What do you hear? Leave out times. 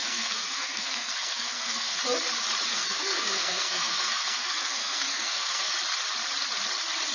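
Masala-coated pomfret pieces shallow-frying in hot oil in a pan.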